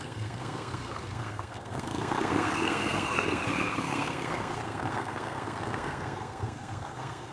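Small motorcycle engines running as the bikes ride along a dirt track. The sound swells about one and a half seconds in and eases off a few seconds later.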